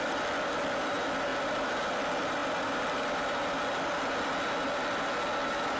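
Steady jet engine and airflow noise inside an F-16 fighter's cockpit in flight: a constant loud rushing hum with faint steady high whines and no change throughout.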